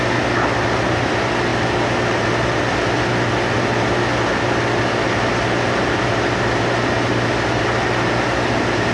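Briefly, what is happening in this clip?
Steady, loud industrial machinery noise around an aluminium holding furnace: a constant low hum under a broad rushing noise.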